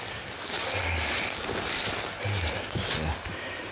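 Footsteps in dry leaf litter on a forest floor, faint irregular rustles and crunches, with a short quiet spoken "yeah" a little past halfway.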